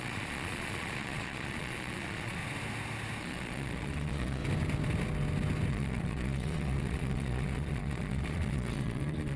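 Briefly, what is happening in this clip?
Outboard motor of a bass boat running at planing speed, with water rushing along the hull.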